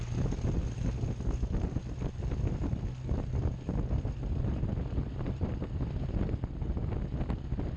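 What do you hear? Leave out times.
Cessna 340's twin turbocharged six-cylinder piston engines running on the ground, with propeller wash buffeting a tail-mounted microphone.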